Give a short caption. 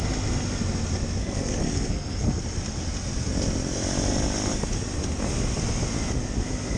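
Motorcycle engine running under way, its pitch climbing and dropping again and again as the rider accelerates and changes gear, under a heavy rumble of wind on the helmet-mounted microphone.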